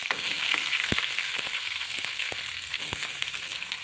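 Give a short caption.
Stuffed brinjals frying in hot oil with mustard seeds in a metal kadhai: a steady sizzle with scattered sharp clicks and taps from the metal spatula turning them.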